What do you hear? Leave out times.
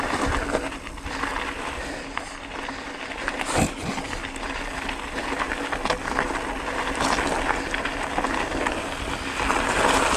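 Bicycle tyres crunching over a rocky gravel dirt track, with the bike rattling and knocking over bumps and stones.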